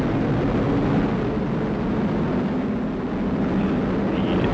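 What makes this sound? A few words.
rocket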